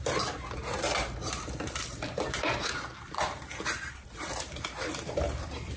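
Paper scissors cutting through mat board: a run of irregular, sharp snips.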